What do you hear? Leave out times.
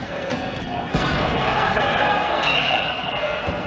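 Dodgeballs bouncing and thudding on a hard gym floor, repeated impacts among many players' overlapping voices and calls, echoing in a large sports hall.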